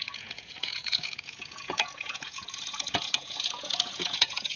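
Sugarcane juice pouring from a cane crusher's tray into a steel bucket in a thin, splashing stream, with frequent sharp clicks and cracks throughout.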